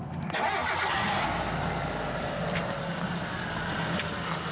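1994 Plymouth Colt's 1.8-litre four-cylinder engine starting about half a second in and running fast, easing down gradually. It runs steadily now that the loose battery terminals have been tightened.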